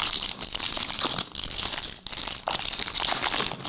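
Foil trading-card pack wrapper crinkling and tearing as it is opened by hand, in a run of crackly rustles.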